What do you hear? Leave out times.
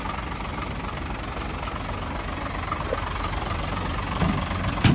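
Nissan UD CGB483 truck's GE13-TB diesel engine idling steadily, with a single sharp knock late on.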